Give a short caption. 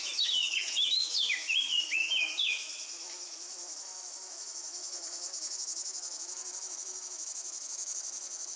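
A steady high insect chorus.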